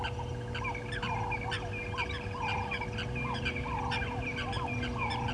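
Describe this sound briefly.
A steady chorus of wild animal calls at a waterhole.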